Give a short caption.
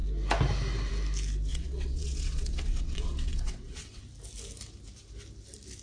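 Tape and wrapping on a small package being torn and crumpled off by hand: rustling, crinkling and small clicks.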